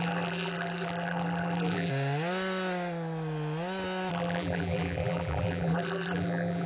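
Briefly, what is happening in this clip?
Husqvarna chainsaw cutting into the base of a standing tree trunk.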